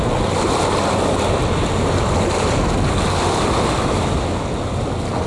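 Steady waterside ambience: wind buffeting the microphone over a low rumble and the wash of water, with no distinct events.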